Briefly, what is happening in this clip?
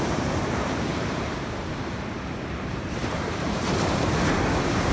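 Rough ocean surf: waves breaking and washing up the beach.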